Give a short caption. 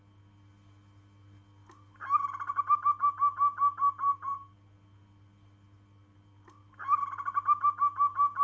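Zebra dove (local perkutut) cooing.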